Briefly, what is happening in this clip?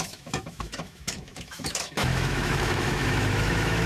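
Scattered knocks and handling noises.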